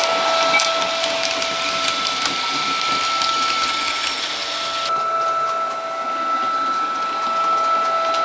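Model of the City Airport Train running past with its factory DCC sound. A steady electric whine carries on throughout over the rattling mechanical running noise of the model and its coaches on the track, with small ticks from the wheels. The running rattle drops away suddenly about four and a half seconds in while the whine continues.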